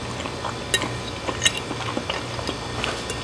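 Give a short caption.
Soft, wet chewing of a mouthful of ravioli, close to the microphone: scattered small clicks and smacks with brief pauses.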